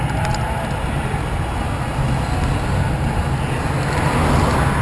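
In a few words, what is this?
car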